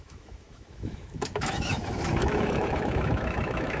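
Compact tractor running as it drags a box blade over a gravel road: a dense rumbling noise that grows louder about a second in, with a few sharp clicks, and cuts off abruptly near the end.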